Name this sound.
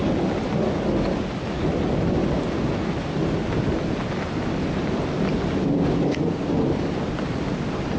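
thunder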